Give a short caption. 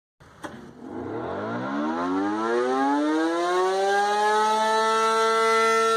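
ACA Allertor 125 rotating electromechanical warning siren winding up.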